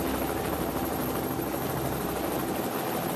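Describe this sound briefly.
Helicopter running close by, heard from the landing skid.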